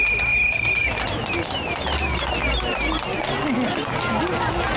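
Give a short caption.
Hooves of many horses walking on a paved street, a dense, overlapping clip-clop.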